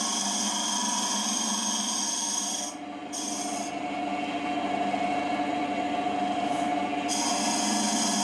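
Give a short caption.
JIB W0903X wood lathe running while a cutter held in a homemade turning jig scrapes out the inside of a spinning wooden bowl, giving a steady hum with a scraping, shaving noise over it. The cutting noise drops away briefly a couple of times.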